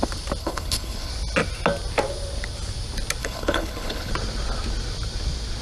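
A mountain bike rolling off along a dirt trail: a low rumble of tyres, with irregular clicks and knocks from the bike, the two loudest about one and a half seconds in.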